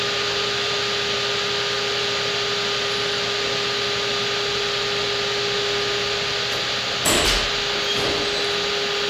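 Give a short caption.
Steady electric hum and whine of a running pottery wheel.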